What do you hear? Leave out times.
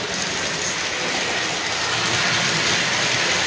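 Model passenger train running past on layout track.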